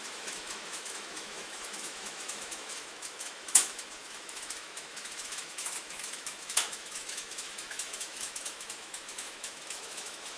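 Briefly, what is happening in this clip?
N gauge model freight train running past: a steady fine crackly rattle of small wheels on the rails, full of little ticks over rail joints and pointwork.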